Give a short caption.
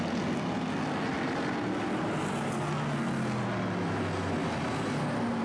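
A field of hobby stock race cars running hard on a short oval, several engines overlapping, their pitch rising and falling as cars pass.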